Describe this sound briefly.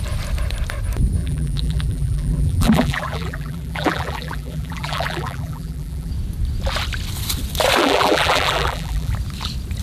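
Shallow lake water sloshing and splashing around a person wading and working a cast net.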